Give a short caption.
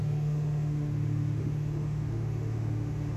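Yamaha 242 jet boat's engines running steadily under way, a loud, even drone.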